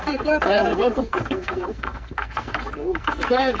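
People talking, with a few short clicks or knocks between the words.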